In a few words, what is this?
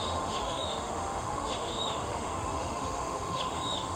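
bird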